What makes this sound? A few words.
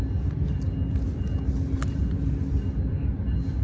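train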